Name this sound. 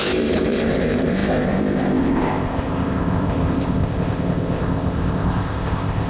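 fighter jet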